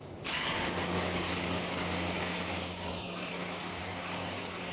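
Pressure washer blasting a jet of water onto a car wheel and brake disc. It starts suddenly about half a second in as a loud, steady hiss of spray over the hum of the washer's pump. This is the first high-pressure rinse of the wheel.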